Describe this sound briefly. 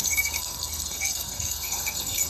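Goat bells jingling faintly and irregularly, small bright rings coming and going as the goats move over the rocks.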